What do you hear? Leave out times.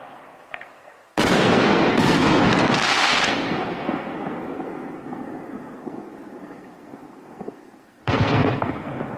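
Dual Exhaust 6-inch consumer canister shells going off in the sky.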